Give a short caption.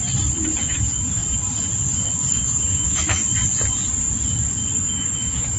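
Insects droning in one steady high-pitched tone, over a low background rumble.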